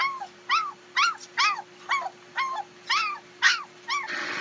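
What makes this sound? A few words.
puppy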